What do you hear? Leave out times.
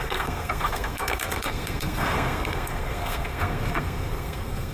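Handling noise: scattered light clicks and clinks.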